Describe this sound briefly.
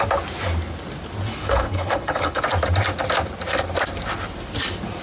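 A PH1 Phillips screwdriver backing screws out of the metal lid of a Supermicro SuperServer SYS-E300-9D chassis: irregular light clicks and ticks of the bit and screws against the steel case. A few sharper clicks stand out.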